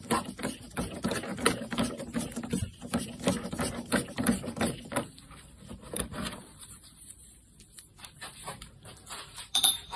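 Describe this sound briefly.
Screwdriver working the screws of a motorcycle fuel tank's filler-cap ring: many irregular small metallic clicks and scrapes.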